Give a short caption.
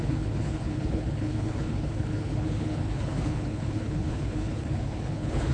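Scania OmniTown single-deck bus on the move, heard from inside the passenger saloon: steady engine drone and road rumble.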